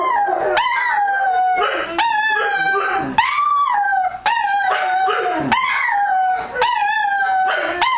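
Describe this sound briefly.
Dogs howling and crying.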